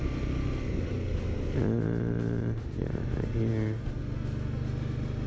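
Suzuki V-Strom 650's V-twin engine running steadily while the motorcycle is ridden.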